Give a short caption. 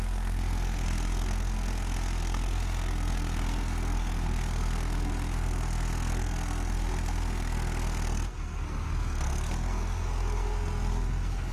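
Mahindra Arjun 555 tractor's four-cylinder diesel engine running loud and steady under load as it hauls a loaded trolley through deep mud.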